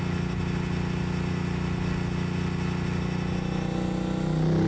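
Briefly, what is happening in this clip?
Triumph Bonneville Bobber Black's 1200 cc parallel-twin engine pulling steadily at cruising speed.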